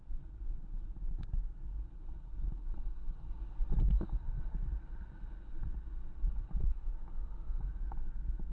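Wind rushing over the camera's microphone while riding along a road, a steady low rumble and buffeting. A louder thump comes about four seconds in.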